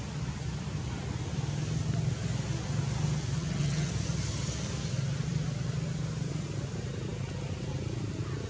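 Steady outdoor background noise: a low rumble with an even hiss above it, like distant traffic.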